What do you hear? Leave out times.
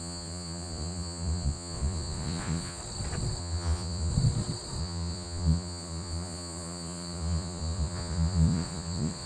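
Insects chirring steadily in a high, pulsing drone, over the low rumble of distant GE C40-8 diesel locomotives approaching.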